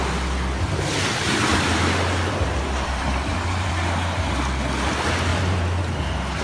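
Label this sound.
sea waves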